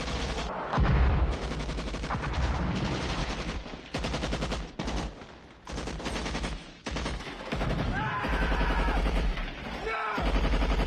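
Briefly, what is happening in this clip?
Dense, continuous automatic gunfire of a film battle scene: machine guns and rifles firing over one another, with men shouting over it several times.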